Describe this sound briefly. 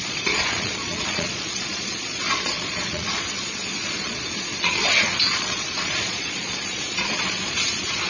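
Cassava strips sizzling in hot oil in a wok, with clinks and scrapes of a wire spider strainer against the metal.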